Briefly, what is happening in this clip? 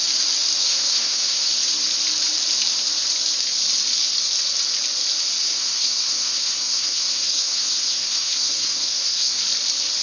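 Water spraying steadily at a car wash, an even hiss with no breaks.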